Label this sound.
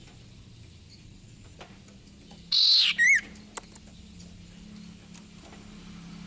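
songbird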